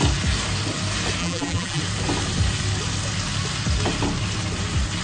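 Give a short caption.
Chopped onions, garlic and ginger sizzling in hot oil in a nonstick wok, stirred with a spatula that scrapes and taps against the pan now and then.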